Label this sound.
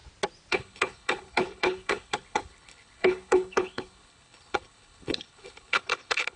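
hammering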